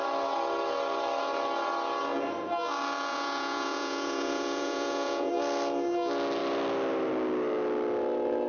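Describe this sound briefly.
Leslie S5T and Leslie RS5TRRO five-chime locomotive air horns sounding long, continuous chords.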